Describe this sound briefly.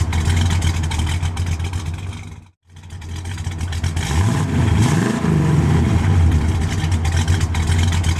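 Car engine running and revving up and down in a short recording that repeats over and over.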